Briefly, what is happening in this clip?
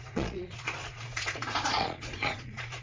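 Plastic snack pouch crinkling and being pulled open by hand.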